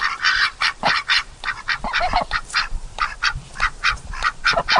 Waddling of Ducks
A small waddling of cayuga drakes and hens honking and dweeting